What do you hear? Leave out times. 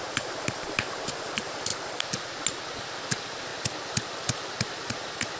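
A pestle pounding in a mortar.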